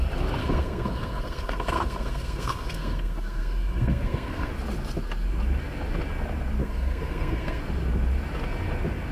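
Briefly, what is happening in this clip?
Plow truck engine running, heard from inside the cab as a steady low rumble.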